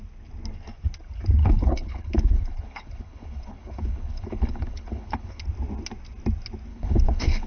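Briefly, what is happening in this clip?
Underwater camera audio of a spearfisher on a dive: muffled water rushing and sloshing in uneven surges, with scattered sharp clicks and knocks from the gear.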